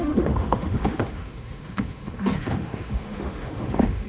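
Handling noise of a fabric DeWalt tool backpack being opened and rummaged through: irregular rustling with scattered knocks and clicks.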